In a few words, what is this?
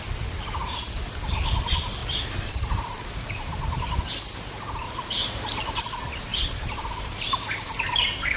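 birds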